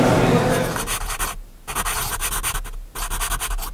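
A dry scratching sound in rapid short strokes, starting about two seconds in and breaking off briefly just after three seconds. Before it there is only faint room tone.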